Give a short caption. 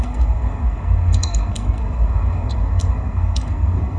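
Scattered small clicks and taps of Hot Wheels die-cast toy cars and their plastic display tray being handled.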